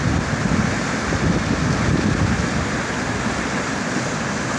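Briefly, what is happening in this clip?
Steady rush of river water churning white over rapids.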